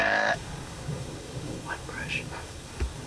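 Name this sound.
bleat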